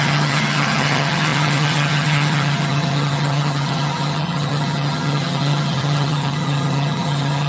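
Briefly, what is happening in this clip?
Vacuum dispersing mixer's electric drive running with a steady hum, a strong low tone under several fainter steady tones.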